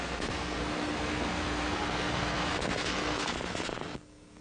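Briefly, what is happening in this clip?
Old film sound track running with no dialogue.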